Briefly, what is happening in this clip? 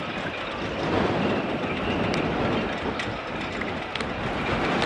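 Gale-force wind of about 70 mph howling and buffeting the microphone in surging gusts.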